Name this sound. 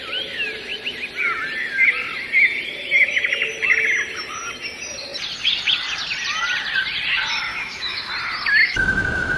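birds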